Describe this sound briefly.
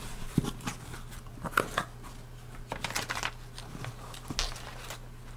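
Cardboard shipping box being slit open along its tape with a small cutter and its flaps pulled back.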